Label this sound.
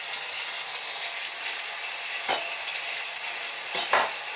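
hiss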